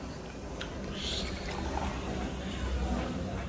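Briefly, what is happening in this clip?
Cola poured from a glass bottle into a drinking glass, fizzing.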